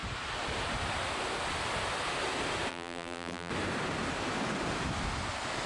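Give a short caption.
Steady rushing of a large waterfall pouring into a pool, with wind buffeting the microphone in uneven low rumbles.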